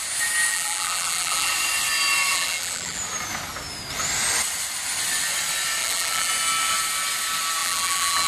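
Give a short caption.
Handheld angle grinder cutting a red ceramic floor tile.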